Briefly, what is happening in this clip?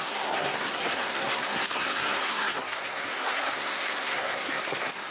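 Water gushing and splashing in a stone water tank as a whole skinned goat carcass is dunked and washed in it. The sound shifts abruptly several times.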